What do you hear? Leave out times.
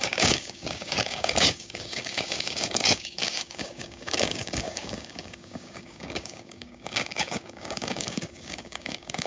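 Clear plastic shipping bag crinkling and rustling as it is handled and pulled open.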